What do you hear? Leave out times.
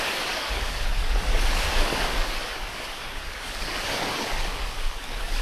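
Wind gusting on the microphone.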